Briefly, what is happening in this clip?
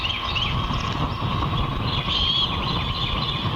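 Wild birds singing, faint.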